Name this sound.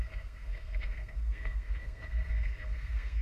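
wind noise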